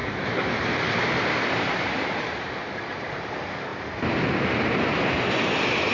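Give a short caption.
Sea water surging and splashing in foaming waves, with wind buffeting the microphone.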